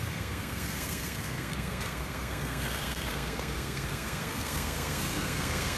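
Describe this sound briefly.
Steady road traffic passing close by, a continuous low rumble.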